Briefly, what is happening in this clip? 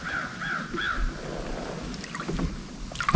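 A bass let go over the side of a kayak.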